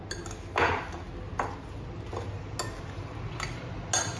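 A metal spoon clinks and scrapes against a glass bowl while stirring chopped raw mango pieces coated in spices. The clinks come irregularly, about eight of them, and the loudest is about half a second in.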